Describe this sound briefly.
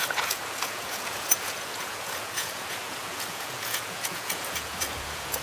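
Steady rushing of running river water with scattered sharp clicks and knocks.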